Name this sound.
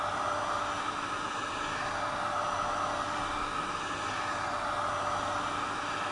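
heat gun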